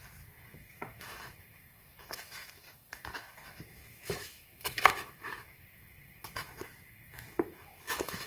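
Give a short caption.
Scored polypropylene sheet being folded by hand: irregular crackles, clicks and rustles as the plastic bends along its score lines.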